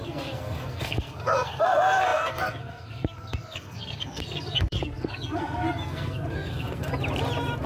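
Many chickens in bamboo market crates clucking and calling over and over, with a louder rooster crow about two seconds in, over a steady low hum.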